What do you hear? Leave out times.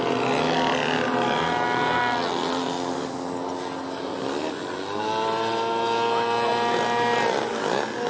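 Engine and propeller of an RC aerobatic airplane in flight, running continuously with the pitch sliding up and down repeatedly as the throttle changes and the plane passes.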